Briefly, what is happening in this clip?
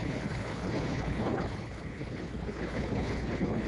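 Open WWII military jeep driving on a gravel track, its engine running with a steady low drone under heavy wind buffeting on the microphone.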